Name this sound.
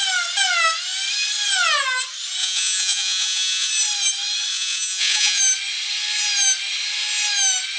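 power tool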